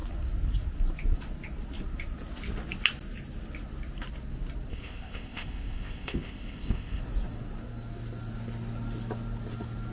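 Outdoor summer ambience: a steady high-pitched insect chorus over low rumble, with scattered light clicks. A steady low hum sets in about seven and a half seconds in.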